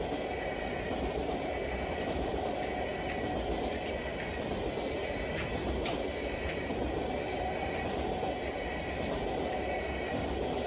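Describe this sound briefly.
Tank cars of a freight oil train rolling past, steel wheels rumbling and clacking steadily over the rails.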